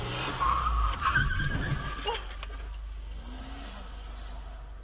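Car tyres skidding and squealing under hard braking for about a second and a half, with a heavy thud about a second in and sharp crunching knocks just after: a collision between two cars. A steady low vehicle rumble follows.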